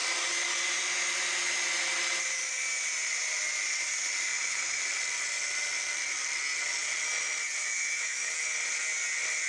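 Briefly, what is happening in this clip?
Angle grinder with a cutting disc slicing through a metal tube, a steady high-pitched whine over gritty cutting noise.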